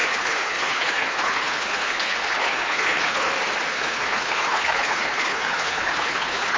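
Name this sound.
applause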